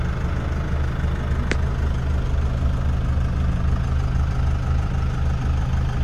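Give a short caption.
Jeep Wrangler Unlimited's 2.8 CRD four-cylinder common-rail turbodiesel idling steadily.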